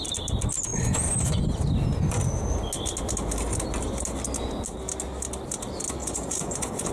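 Rigid clear plastic panel being handled against an aluminium cold frame, giving many small sharp clicks and rattles over a low rumble, with a few short high bird chirps.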